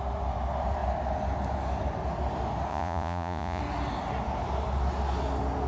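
Steady vehicle noise: a low rumble with a hiss over it, running on without a break.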